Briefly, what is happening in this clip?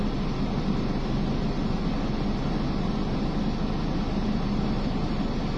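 Steady hum of a stationary car's engine and ventilation, heard from inside the cabin.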